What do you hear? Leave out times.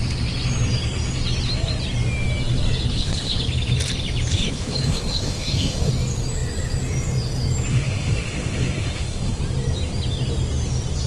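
Small birds singing and calling on and off over a steady low rumble.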